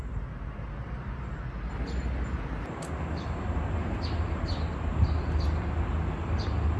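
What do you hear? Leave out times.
Outdoor ambience.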